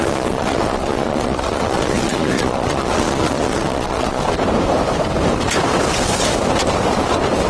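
Wind buffeting the microphone over water rushing and splashing along a Maxi 95 sailboat's hull while under sail in choppy water. A sharp knock about five and a half seconds in.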